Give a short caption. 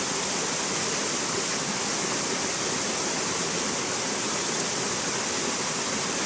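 Rocky mountain stream rushing over boulders and small cascades: a steady, unbroken rush of water.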